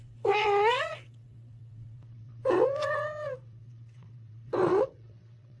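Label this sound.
cat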